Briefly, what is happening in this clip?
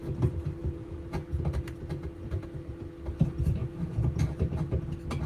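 A recessed toilet paper holder being pushed, wiggled and seated by hand into its wall cutout: irregular small clicks, taps and knocks with low handling rumble, over a steady hum.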